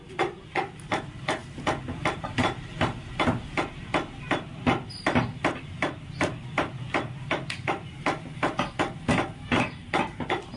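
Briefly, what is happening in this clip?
Butcher's cleaver chopping goat meat on a wooden log chopping block.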